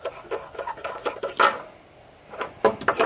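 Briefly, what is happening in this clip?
Scratchy rubbing and scraping in quick runs.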